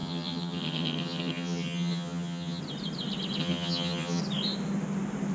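A small songbird singing two rapid trilled phrases of high repeated notes, the second starting about two and a half seconds in, over a steady low hum.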